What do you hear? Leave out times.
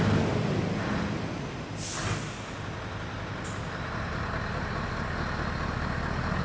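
Scania lorry's diesel engine running and pulling slowly away.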